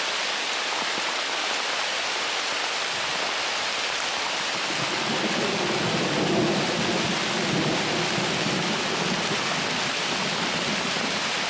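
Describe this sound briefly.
Steady rain falling.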